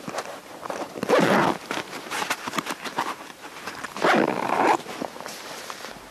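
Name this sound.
zipper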